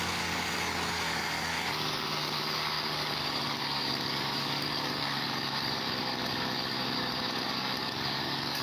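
Hyundai 520 brush cutter's 51.7 cc two-stroke engine running steadily at idle after a spark-plug change, while it is checked for misfiring; its note shifts slightly about two seconds in.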